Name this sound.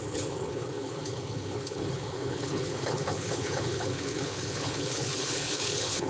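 frying food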